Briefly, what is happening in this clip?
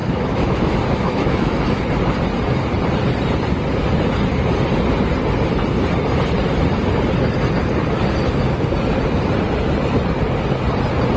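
Double-stack container wagons of a freight train rolling past close by: a steady, loud rumble of steel wheels on the rails that does not let up.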